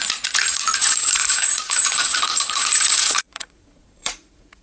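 A bright metallic jingling and clinking, like small coins or bells shaken, lasting about three and a half seconds and cutting off suddenly, followed by one sharp click about a second later.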